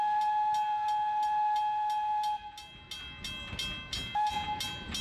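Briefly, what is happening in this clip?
Steam whistle of the steam-powered Thomas the Tank Engine replica sounding long, long, short, long.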